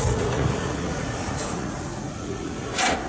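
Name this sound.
door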